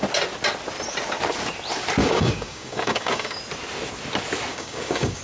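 Scattered clicks, knocks and rustles of camping gear being handled and stowed in the back of a four-wheel drive, with one heavier thump about two seconds in.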